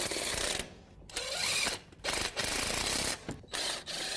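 Handheld electric power tool running in short bursts, about four in all, spinning the new serpentine belt tensioner's mounting bolts in until they bottom out.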